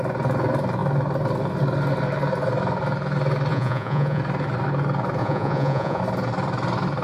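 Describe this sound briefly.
A steady, low engine drone that runs unbroken throughout.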